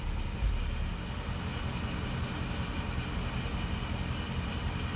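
2015 Dodge Charger's engine idling steadily.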